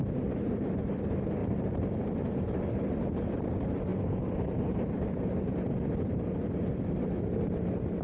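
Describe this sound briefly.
Honda GL1800 Gold Wing's flat-six engine and wind and road noise at highway speed, heard from the rider's seat.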